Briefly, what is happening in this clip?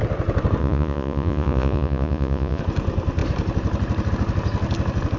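Royal Enfield motorcycle's single-cylinder engine running with an even, rapid thump as the bike is ridden.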